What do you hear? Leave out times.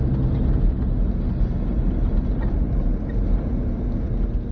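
Land Rover Discovery 2 driving slowly on a snow-covered road, heard from inside the cabin: a steady low engine drone with tyre and road noise.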